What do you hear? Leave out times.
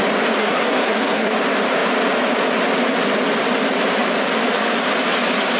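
Blue Origin New Shepard's BE-3 liquid-hydrogen rocket engine at liftoff: a loud, steady rumble as the rocket clears the tower.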